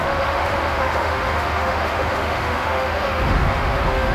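Steady mechanical drone of demolition machinery, a hydraulic excavator working, with a deeper low rumble coming in about three seconds in.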